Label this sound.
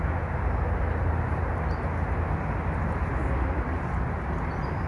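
bird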